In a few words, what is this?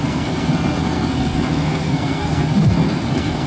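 combine harvester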